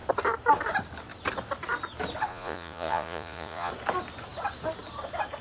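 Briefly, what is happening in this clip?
Chickens clucking in many short, irregular calls while feeding.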